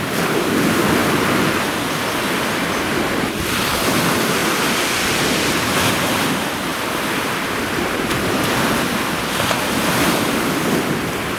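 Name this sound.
surf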